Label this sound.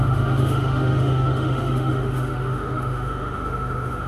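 rumble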